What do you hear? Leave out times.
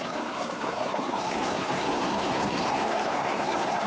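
Electric motor and gearbox of a scale RC crawler truck whining, the pitch rising and falling with the throttle as it crawls through mud.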